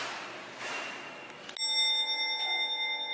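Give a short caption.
Hotel passenger lift in use.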